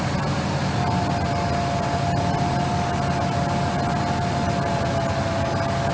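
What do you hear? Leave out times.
Heavy diesel machinery running steadily at low speed: a deep rumble with a thin high whine over it that sinks slightly in pitch.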